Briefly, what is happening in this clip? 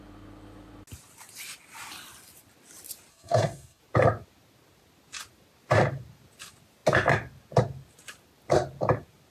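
Kitchen clean-up sounds: a cloth rubbing over a glass-ceramic hob with scattered knocks over a faint steady hum.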